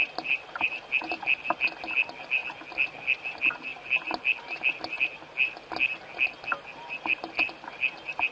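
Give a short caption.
A chorus of frogs.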